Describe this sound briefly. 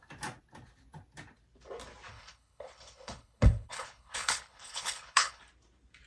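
Small household objects being handled on a tabletop: scattered clicks, knocks and rustles.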